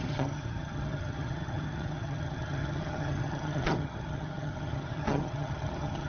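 Holmes cylinder window fan running on high: a loud, steady rush of air with a steady hum. There are three short knocks, the loudest about three and a half seconds in, as a hand handles the fan's housing.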